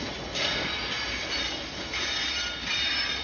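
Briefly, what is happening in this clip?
Wheels of a loaded grain train of covered hoppers and rear locomotives squealing against the rails on a curve.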